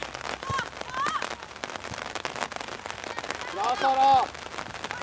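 High-pitched shouts and calls from young girls on and around a football pitch: brief calls near the start and about a second in, and a louder drawn-out shout about four seconds in. Underneath runs a steady outdoor noise with many faint crackling ticks.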